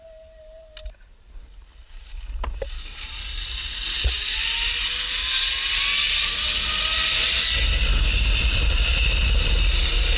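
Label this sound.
zip line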